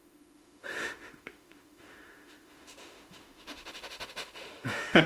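Black Newfoundland puppy panting close to the microphone, with a few soft clicks. The breathing grows louder in the second half and is loudest near the end.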